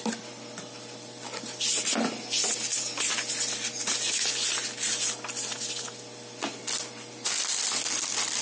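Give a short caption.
Clear plastic packaging crinkling and rustling as the parts of a blood pressure monitor are unwrapped, along with the handling of a cardboard box and fabric cuff. The crinkling comes in short bursts.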